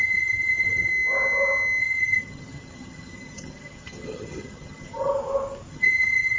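Multimeter continuity beeper sounding one steady high tone while the probes touch the TV mainboard, the sign of a low-resistance path as the board is checked for shorts. The tone stops about two seconds in and sounds again for under a second near the end.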